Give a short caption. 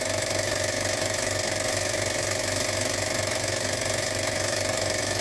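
Steady mechanical running noise with a fast, even pulse and a constant mid-pitched hum over a hiss.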